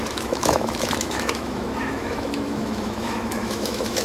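A Magic Sarap seasoning sachet crinkling as it is torn open and handled, with a few sharp rustles in the first half, over a faint steady hum.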